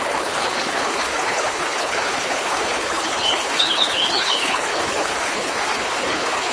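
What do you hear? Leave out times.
Steady rush of water from a cascading waterfall and stream.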